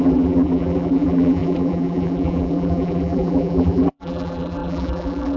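Motorcycle engine running steadily at cruising speed, with heavy wind and road rumble on the microphone. About four seconds in, the sound cuts out for an instant, then comes back a little quieter.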